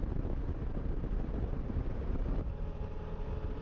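Wind rushing over the microphone and the running of a Suzuki V-Strom 650's V-twin engine while riding at road speed, a steady low rumble. About two-thirds of the way in the sound shifts and a steady hum comes in.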